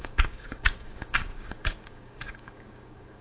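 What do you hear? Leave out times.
Tarot cards being shuffled in the hands.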